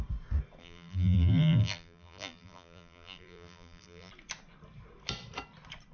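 A man chewing a mouthful of food close to the microphone. About a second in comes a short voiced sound that rises then falls in pitch, and there are a few sharp clicks later on.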